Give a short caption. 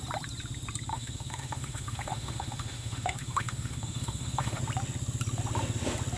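Small solar fountain pump's jet of water splashing back onto a pond surface: a steady patter of drips and trickling.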